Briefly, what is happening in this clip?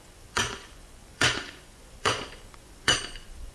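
Medium-sized hammer striking a large steel chisel driven into the top of a larch log.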